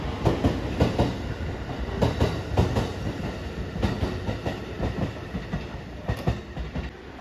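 Marine Liner rapid electric train (JR Shikoku 5000 series) moving past along the platform as it departs, its wheels clacking irregularly over rail joints over a steady rumble.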